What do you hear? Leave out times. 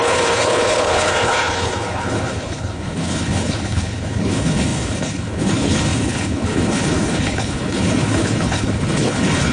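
Canadian National freight train's diesel locomotives approaching with rising engine rumble, the lead unit sounding its multi-note air horn in the grade-crossing pattern: long, long, short, long. After the last blast the cars roll past with wheels clacking on the rails.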